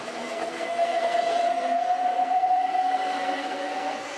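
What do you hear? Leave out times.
Class 377 Electrostar electric multiple units on the platform line.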